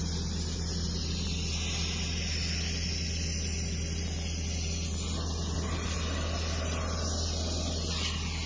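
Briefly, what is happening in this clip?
Compressed-air blow gun hissing steadily as it blows dust out of a Doosan DX55W wheeled excavator's radiator, over the steady hum of an idling engine.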